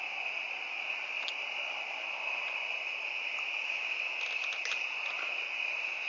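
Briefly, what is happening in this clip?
Steady, high-pitched chirring of a crickets' night chorus.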